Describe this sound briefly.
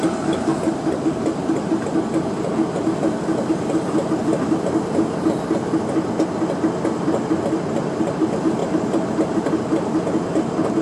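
Class 60 diesel-electric locomotive's Mirrlees engine idling while the train stands waiting at a signal.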